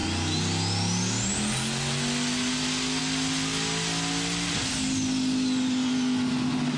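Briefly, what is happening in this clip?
Single-turbo junkyard V8 in a Corvette running on a chassis dyno. It holds a steady low speed.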